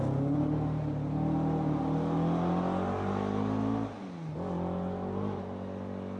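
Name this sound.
rally car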